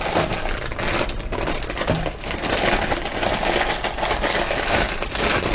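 Clear plastic bag crinkling and rustling as it is handled and opened by hand, with its contents pulled out. The crackling goes on almost without a break and dies away near the end.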